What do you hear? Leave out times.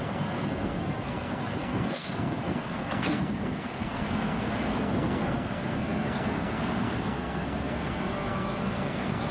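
Diesel semi-trucks hauling shipping containers run close by, a loud steady engine noise.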